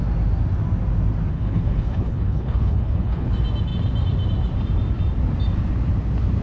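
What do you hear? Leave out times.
Outdoor street ambience dominated by steady traffic rumble from passing vehicles.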